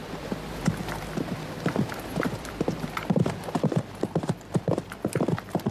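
Hoofbeats of two horses walking, growing louder and more frequent as they come closer.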